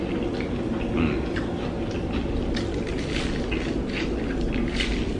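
Two people biting and chewing fried chicken legs: irregular short wet smacks and bites over a steady low background hum.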